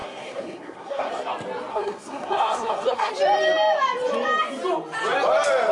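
Several voices calling out and chattering around a football pitch, with one loud, high-pitched call about three seconds in.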